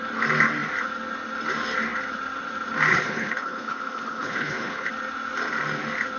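Electric bench drill press running with a steady motor whine while its bit drills through a truck clutch plate's friction lining, the cutting noise swelling in short repeated bursts as the bit is fed in.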